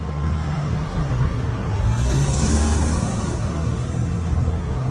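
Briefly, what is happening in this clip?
Road traffic passing close by: a steady engine hum.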